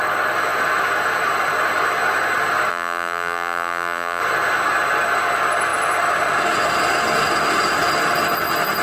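CNC mill drilling into an induction-hardened cast-iron lathe bedway: a steady rushing cutting noise, with a high thin squeal from the drill coming in about six and a half seconds in and the sound starting to pulse near the end.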